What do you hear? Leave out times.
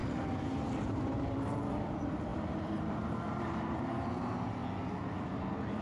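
A pack of historic touring cars racing past, many engines running hard at once, with their pitches rising and falling as the cars go by.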